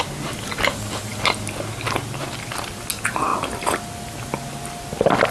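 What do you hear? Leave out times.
Close-miked chewing of white halva with cashews, with small mouth clicks throughout.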